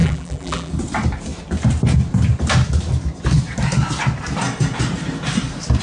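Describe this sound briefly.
Shiba Inu puppy whimpering and yipping in short cries during rough play with a cat, over a run of scuffling and scratching sounds on a hard floor.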